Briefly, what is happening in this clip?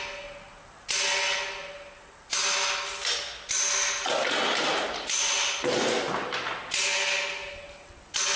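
Hand carving pink Portuguese marble.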